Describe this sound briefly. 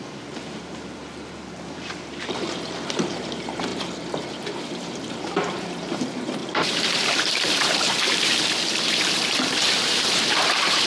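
Two heavy thunks as concrete press weights are set down on stacked wooden boards pressing mullet roe.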